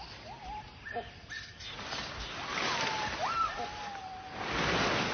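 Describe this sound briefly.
White-handed gibbon calls.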